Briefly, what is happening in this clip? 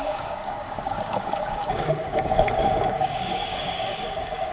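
Scuba diver breathing through a regulator underwater, heard inside an action camera's housing.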